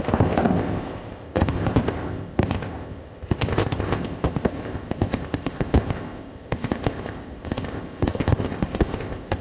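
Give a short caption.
Fireworks show.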